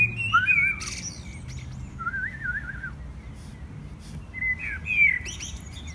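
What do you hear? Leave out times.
A songbird sings in four short phrases of quick, sweeping, whistled chirps.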